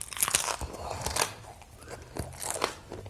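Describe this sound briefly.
Close-up crunching and chewing of a crispy fried flauta: irregular crackles with several sharper crunches spread through.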